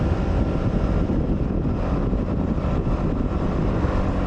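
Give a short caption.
Suzuki Burgman 200 scooter's single-cylinder engine running steadily while riding, with wind rushing over the handlebar-mounted microphone.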